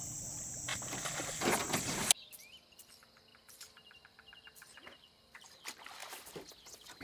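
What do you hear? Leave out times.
Topwater lures being worked across lake water, with water splashes and sloshing from bass striking them, in several short separate clips.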